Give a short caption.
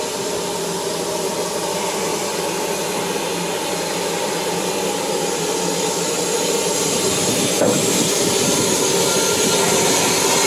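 BR Standard Class 2 2-6-0 steam locomotive 78018 and a brake van rolling slowly past, the steam hiss and running noise growing steadily louder as the engine comes alongside.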